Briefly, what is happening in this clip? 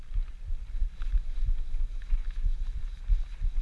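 Wind buffeting a GoPro's microphone as a mountain bike rolls along dirt singletrack: an uneven, gusting low rumble, with scattered light clicks and rattles from the bike over the trail.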